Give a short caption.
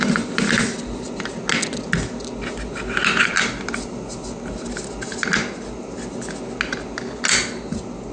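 Plastic clicks and taps of true wireless earbuds being handled and pressed into their charging case, coming irregularly.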